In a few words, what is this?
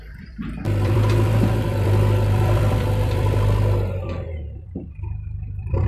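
backhoe loader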